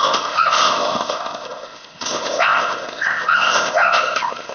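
A dog yipping and whimpering in about six short, high cries over a steady rushing hiss.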